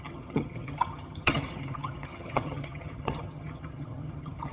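A person eating noodles: soft, wet chewing and mouth sounds, with about seven faint, short clicks of fork and spoon against food and plastic containers.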